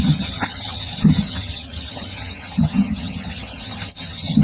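A steady high hiss, with faint rustling and light knocks from dried red chilies being handled and destemmed; the sound drops out briefly about four seconds in.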